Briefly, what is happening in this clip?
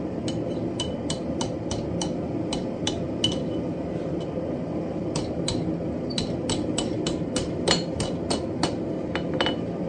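Blacksmith's hammer striking 1/4-inch round bar stock on an anvil.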